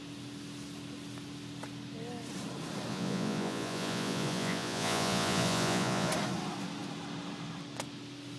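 Touchless automatic car wash spraying water jets over the car, heard from inside the cabin over a steady equipment hum. The spray hiss swells to its loudest about halfway through, then dies away.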